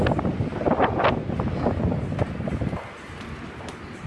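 Wind buffeting the phone's microphone: a loud, rough rumble for about three seconds that then eases off.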